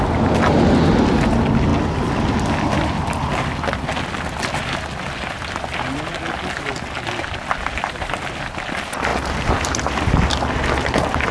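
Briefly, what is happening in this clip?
Footsteps of a group walking on a gravel road, with indistinct voices among the walkers.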